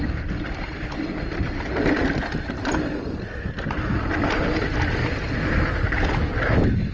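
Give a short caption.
Mountain bike rolling down a dirt trail: steady tyre and wind noise with the bike rattling over the ground, dropping off briefly a few times.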